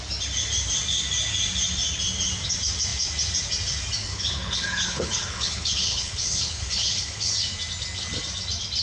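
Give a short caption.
Outdoor ambience of insects chirring in a fast, high-pitched pulsing trill.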